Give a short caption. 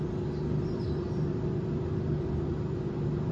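Steady low indoor hum, like an appliance or fan running.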